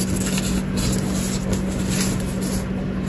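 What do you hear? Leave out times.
A sheet of origami paper being handled, folded and creased by hand: soft rustling and crinkling, over a steady low hum.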